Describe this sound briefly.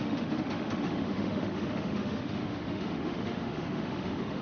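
Rooftop HVAC units and a kitchen exhaust fan running: a loud, steady mechanical hum with a scatter of faint clicks over it.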